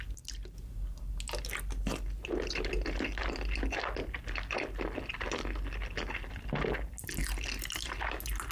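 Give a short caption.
Close-miked chewing of a mouthful of Spam, rice and spicy stew: wet smacks and crunches.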